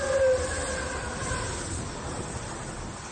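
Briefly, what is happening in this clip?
A freight train of stone hopper wagons passing at speed. It grows louder as it approaches.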